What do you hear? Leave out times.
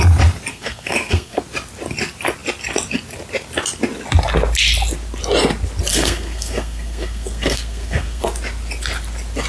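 Close-up biting and chewing of baklava, the flaky phyllo pastry crunching in many small, irregular crackles.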